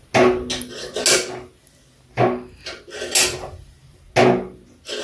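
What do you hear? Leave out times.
Steel bench vise being tightened by hand.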